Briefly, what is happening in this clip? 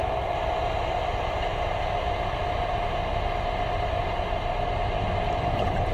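Underwater noise picked up by a camera at a ship's propeller.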